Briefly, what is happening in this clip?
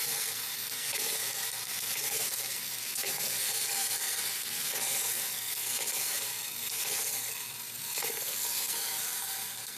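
Clockwork spring motor of a 1930s wind-up toy bunny running.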